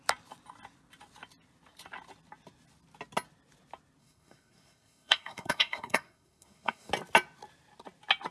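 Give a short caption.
Toyota FJ Cruiser lower control arm ball joint worked back and forth by hand, clicking and clacking in several bursts of rapid clicks with pauses between. This is the abnormal noise of a ball joint whose rubber dust boot is torn.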